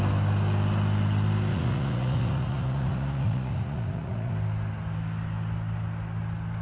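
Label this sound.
car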